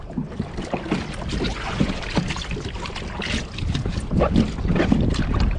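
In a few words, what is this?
kayak gear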